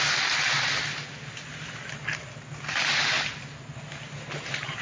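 Dry oil palm fronds and undergrowth rustling as they are pulled and pushed through by hand, with one sharp crack about three seconds in.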